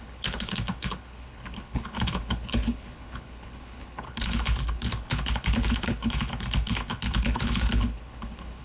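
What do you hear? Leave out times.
Typing on a Das Keyboard computer keyboard.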